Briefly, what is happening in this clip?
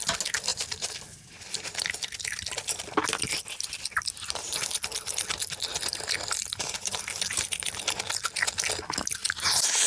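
Close-miked eating sounds: chewing and wet, sticky mouth sounds of jjajang noodles, fried pork and fried dumplings, with a wooden spoon and chopsticks clicking and scraping in plastic bowls. A dense run of small clicks and crackles throughout.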